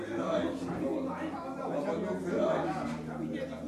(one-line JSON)
{"title": "essen - zur kleinen krone", "date": "2009-10-20 18:15:00", "description": "zur kleinen krone", "latitude": "51.46", "longitude": "7.01", "altitude": "70", "timezone": "Europe/Berlin"}